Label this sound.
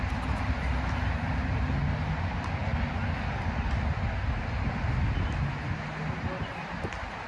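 outdoor ambience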